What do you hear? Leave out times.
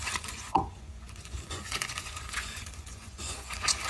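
Slime, some of it foam-bead slime, being pressed and kneaded by hand into a stainless steel mixing bowl: wet squishing and crackling in irregular bursts.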